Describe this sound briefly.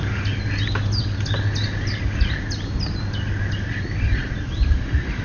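Small birds singing in the riverside trees, many short chirps overlapping over a steady low rumble.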